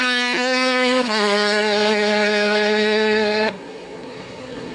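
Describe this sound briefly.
Rally cars flat out on a gravel stage, including a Renault Clio and a Citroën DS3. Their engines rev hard through the gears, the pitch climbing and dropping at each upshift. Three separate passes cut one after another, with one engine's pitch falling sharply as it lifts off and goes by.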